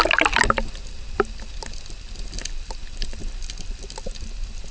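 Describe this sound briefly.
Underwater sound from a camera held in the water over a shallow coral reef: a muffled watery wash with scattered faint clicks.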